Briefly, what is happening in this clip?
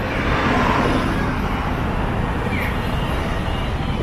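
Street traffic: a steady rumble of passing vehicles.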